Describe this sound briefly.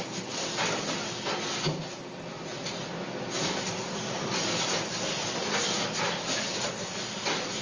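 Portpack PP2000 IBC mobile bagging machine running while it fills a bulk bag: a loud steady mechanical rush with dense, irregular clattering.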